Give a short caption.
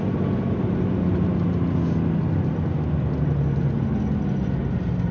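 12-valve Cummins diesel engine heard from inside the cab, pulling through the gears of a six-speed manual.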